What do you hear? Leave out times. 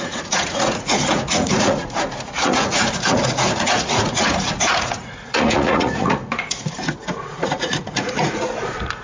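A hand tool scraping and rasping against rusted sheet steel in quick, irregular strokes, digging packed dirt and rust scale out of a truck cab's rotted floor cavity.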